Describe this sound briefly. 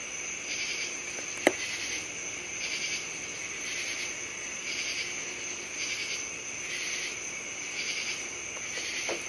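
Summer night insect chorus of crickets and katydids.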